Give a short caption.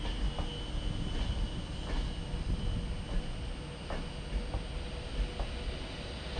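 Virgin Class 390 Pendolino electric multiple unit running along the platform, with a steady low rumble and a faint constant whine.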